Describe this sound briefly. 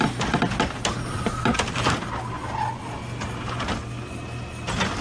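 Garbage truck's automated arm gripping and lifting a wheelie bin.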